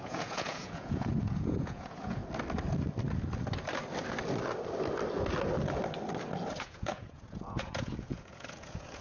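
Skateboard wheels rolling on a concrete sidewalk, a rumble that grows as the rider approaches. About six and a half seconds in, a few sharp clacks follow as the board is kicked into a trick and clatters onto the concrete.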